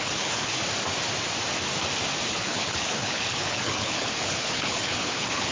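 Waterfall pouring down a rock face close by, a steady dense rushing hiss, with faint ticks about once a second.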